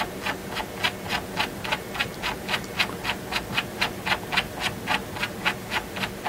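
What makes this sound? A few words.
rotary knob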